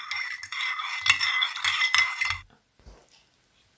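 A metal spoon stirring liquid in a ceramic cup, scraping and clinking against the cup's sides with a faint ringing. It stops after about two and a half seconds.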